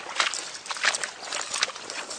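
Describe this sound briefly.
Golden retrievers pushing through tall grass and brush, making a dense run of crackling rustles and footfalls.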